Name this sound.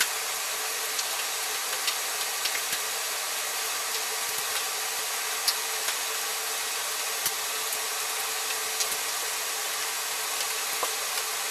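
windshield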